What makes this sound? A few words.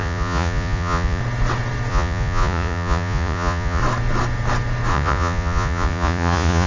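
paintbrush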